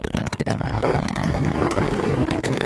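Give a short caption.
Strong typhoon wind gusting across a balcony, buffeting the phone's microphone with loud rumbling and a rapid run of pops and crackles.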